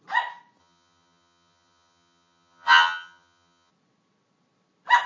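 Cairn terrier barking three times, single short sharp barks a couple of seconds apart, at a piece of kibble out of reach under her crate.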